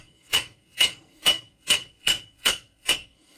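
Soft-faced hammer lightly tapping a BMW R25/3 camshaft home into its ball bearing seat in the aluminium engine case: nine even taps, about two a second, each with a short metallic ring. The ring is the metallic stop of the bearing's outer ring, which shows the camshaft is seated correctly.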